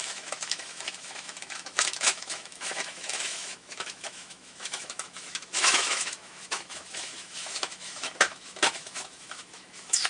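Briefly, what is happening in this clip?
Plastic mailer bag and foam wrapping crinkling and rustling as a small parcel is unwrapped by hand.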